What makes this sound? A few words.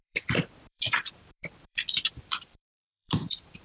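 clicks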